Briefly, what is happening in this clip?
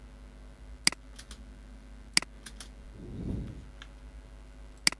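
Computer keyboard and mouse clicking sparsely: about four sharp single clicks at irregular spacing, with fainter ones between. Under them is a low steady hum.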